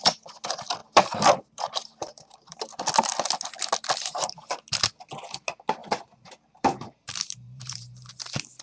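Trading-card pack wrappers being torn open and crinkled by hand: a dense run of irregular crackles and rustles.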